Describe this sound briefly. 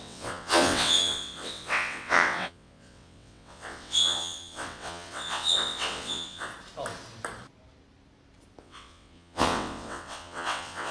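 Table tennis ball clicking back and forth between the table and the rubber-covered bats in three bursts of rapid exchanges, with quiet pauses between them.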